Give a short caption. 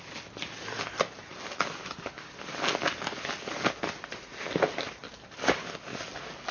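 Yellow padded paper bubble mailer handled and opened by hand: irregular crinkling and crackling of the paper and its bubble lining.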